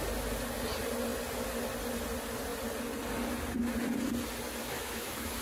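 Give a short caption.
Baking soda and vinegar solution fizzing in a plastic bucket: a steady hiss.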